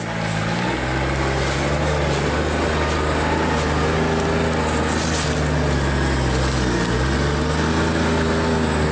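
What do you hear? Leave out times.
All-terrain vehicle engine running hard under load, its pitch rising and falling repeatedly as the throttle is worked.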